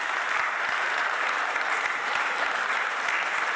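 An audience applauding steadily, many hands clapping together in a dense patter.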